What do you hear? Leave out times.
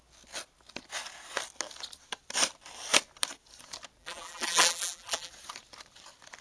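Clear plastic blister packaging and its cardboard backing crinkling, tearing and clicking as they are pried open by hand to free a diecast model bus. The noises are irregular.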